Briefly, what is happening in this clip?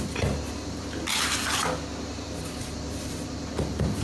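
Hands pressing and patting semolina-and-flour bread dough flat on a floured worktop: soft, irregular taps and thumps in clusters with short pauses between, as the risen dough is degassed and spread out.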